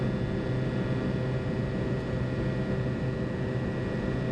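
Steady cockpit noise of a Boeing 737-200 in its climb after takeoff: an even rush of airflow and engine noise from its Pratt & Whitney JT8D turbofans, with a low hum and a faint high whine under it.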